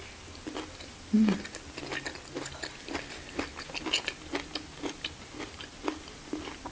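Close-miked chewing of soft cooked cauliflower and mixed vegetables, with irregular wet mouth clicks and smacks several times a second. A brief hummed "mm" comes about a second in.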